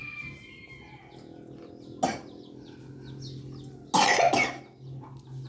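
A woman coughing while eating spicy sambal: one short cough a couple of seconds in, then a louder double cough past the middle, over a low steady hum.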